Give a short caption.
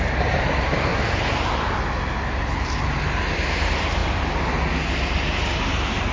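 A car passing by.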